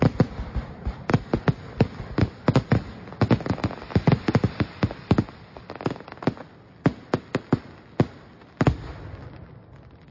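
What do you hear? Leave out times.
Fireworks display: aerial shells launching and bursting in rapid volleys of sharp bangs and pops, with short quieter lulls between the volleys.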